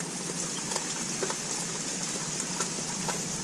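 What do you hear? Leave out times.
Steady rain from a small thunderstorm: an even hiss dotted with many small drop ticks.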